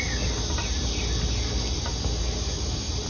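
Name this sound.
bird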